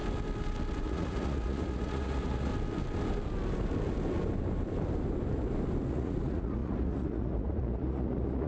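Wind rushing over the onboard microphone of a fixed-wing RC plane in low flight, with the steady whine of its motor and propeller, which dips and fades about three to four seconds in as the throttle is cut back for landing.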